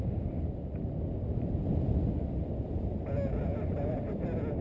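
Wind rushing steadily over the microphone of a camera carried by a paraglider in flight.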